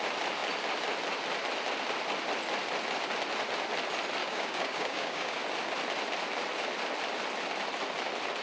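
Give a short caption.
Banquet audience applauding.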